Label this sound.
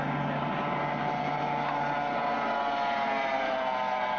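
speedboat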